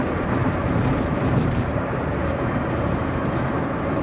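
Steady low rumble of tyre, road and engine noise inside a Toyota Prius cabin while driving up a long bridge incline, with the petrol engine running under load.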